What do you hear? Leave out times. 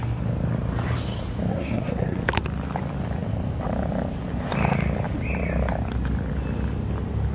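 Domestic cat purring steadily while being stroked.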